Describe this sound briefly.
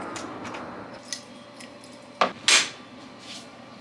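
Scattered knocks and clicks of boards and hold-down clamps being handled on a CNC bed.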